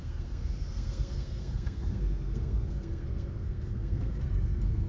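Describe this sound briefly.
Low, steady rumble of a car driving slowly, heard from inside the cabin.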